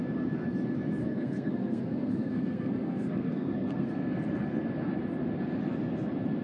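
Steady roar of an Airbus A320-family jet airliner's engines and airflow, heard inside the cabin as it climbs after takeoff, with a thin steady whine above the roar.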